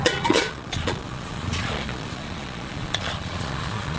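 Noodles sizzling in a large wok as a spatula stirs and tosses them, with a few sharp scrapes of the spatula against the wok. A steady low rumble runs underneath.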